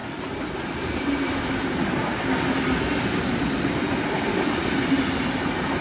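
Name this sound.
steam train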